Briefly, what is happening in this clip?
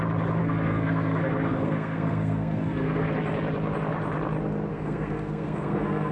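Bell UH-1 Huey helicopter flying past, its rotor blades and engine making a steady sound that slowly fades as it moves away.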